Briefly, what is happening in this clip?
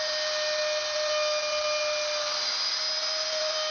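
Electric router running at high speed with its bit cutting into a wooden panel: a steady high motor whine over the hiss of wood being routed away. The pitch steps slightly a few times.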